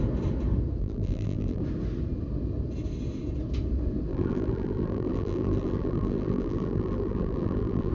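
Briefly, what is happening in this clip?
RER B commuter train heard from inside the driver's cab, with a steady rumble as it runs through a tunnel into an underground station.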